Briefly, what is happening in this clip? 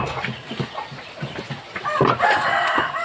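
Cleaver chopping small stonefish on a wooden board, a few sharp irregular chops.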